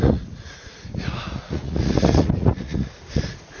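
Irregular rustling and soft knocks of a person moving about and stepping up metal boarding stairs, with light wind on the microphone.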